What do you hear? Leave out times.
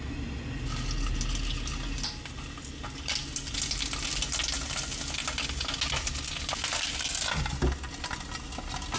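Fish pieces frying in oil on a ridged fish grill pan, a crackling, popping sizzle.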